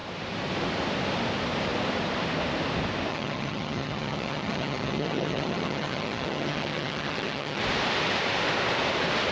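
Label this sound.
waterfall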